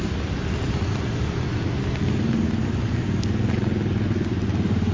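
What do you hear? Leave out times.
Street traffic: motor vehicle engines running close by in a steady rumble.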